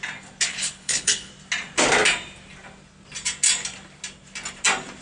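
Hollow steel frame tubes of a swing canopy knocking and scraping against each other as they are fitted together by hand: a string of irregular metallic knocks and short scrapes.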